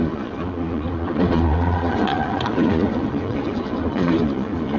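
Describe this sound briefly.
A local diesel railcar running at speed, heard from inside the passenger cabin.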